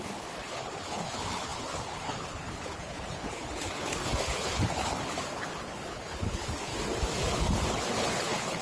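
Wind blowing across the microphone, with stronger gusts about halfway and near the end, over lake water washing against a rocky shore.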